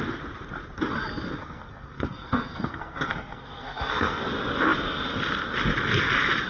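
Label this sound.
fire hose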